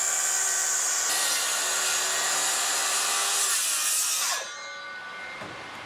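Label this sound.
circular saw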